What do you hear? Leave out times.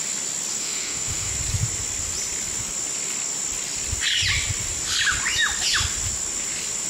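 Songbirds chirping in short quick bursts.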